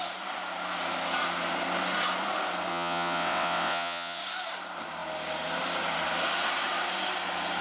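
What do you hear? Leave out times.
Tigercat harvester's diesel engine running steadily under load, with its hydraulics working a Waratah 624 Super harvesting head as it grips, feeds and cuts pine stems.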